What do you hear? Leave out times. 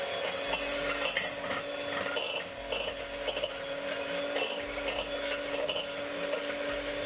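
Electric hand mixer running steadily as its beaters cream butter in a mixing bowl, with the beaters knocking and scraping against the bowl.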